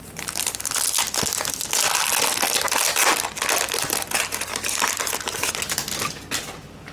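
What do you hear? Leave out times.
Foil wrapper of a trading-card pack torn open and crinkled by hand.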